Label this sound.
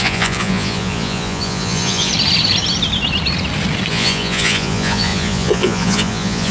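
birds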